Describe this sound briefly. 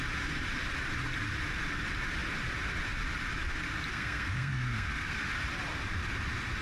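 Canyon stream water rushing and churning through a narrow rock slot, a steady, unbroken noise.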